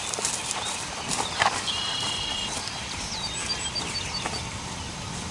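Hoofbeats of a horse cantering on grass turf, heard as a scattering of soft, irregular footfalls.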